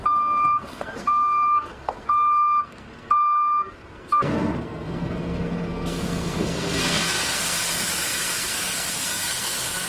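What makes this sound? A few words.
dump truck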